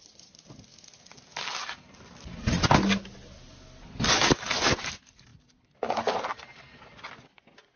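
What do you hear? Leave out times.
Car tyre crushing objects on asphalt, among them plastic packaging and a drink bottle: about six separate loud crunching, crackling bursts.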